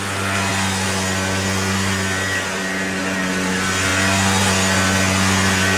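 Small 49cc Aeon quad's engine running steadily at a constant pitch as the kids' ATV circles, getting a little louder about halfway through.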